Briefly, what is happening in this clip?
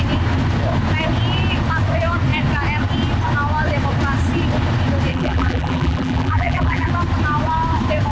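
A woman talking over a steady low engine rumble, heard inside the compartment of a military vehicle.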